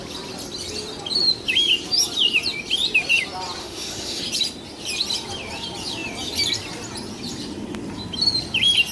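Oriental magpie-robin (kacer) singing: two bursts of quick, varied whistled phrases, the first about one and a half seconds in and the second near the end, over a steady low background murmur.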